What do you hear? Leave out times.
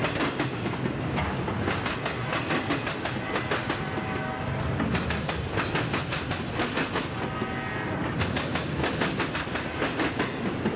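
Freight train of autorack cars rolling past close by, steel wheels clacking rhythmically over the rails in a loud, continuous clatter. A few brief high-pitched tones rise above it.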